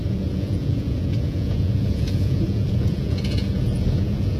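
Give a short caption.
Steady low rumble of a vehicle's engine and road noise, heard from inside the cabin while driving.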